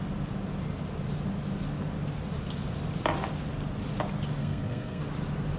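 Steady restaurant background noise with a low hum, and two short clicks a little past halfway, the first the louder.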